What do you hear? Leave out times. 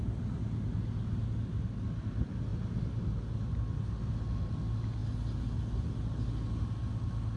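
A vehicle engine running with a steady low hum.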